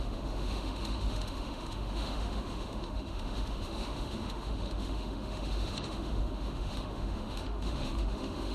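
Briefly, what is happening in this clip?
A car driving through typhoon rain and strong wind: steady road and wind noise with rain on the car, and a deep rumble throughout.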